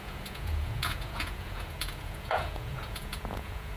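Scattered small clicks and taps over a low background rumble, with one sharp, louder click about two and a half seconds in.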